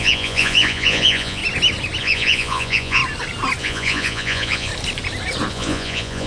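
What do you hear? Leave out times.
A flock of young Magpie and Indian Runner ducks peeping.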